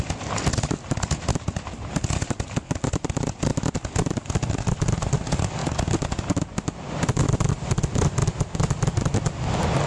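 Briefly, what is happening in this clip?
Aerial firework shells bursting: one burst with a fading crackle.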